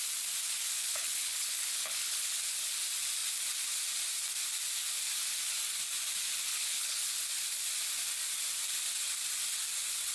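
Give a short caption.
Chicken fajita strips with sliced green pepper and red onion sizzling steadily in a hot frying pan while being stirred and tossed with metal tongs.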